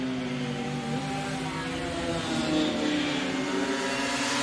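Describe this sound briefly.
Classic racing motorcycle engines at full throttle on a circuit, several bikes heard at once, each note climbing in pitch and dropping sharply at every upshift.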